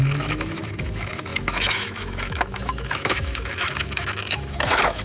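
Clear plastic blister packaging being pulled out and handled: stiff plastic crinkling, clicking and scraping in quick irregular bursts, with a louder crackling rustle about four and a half seconds in.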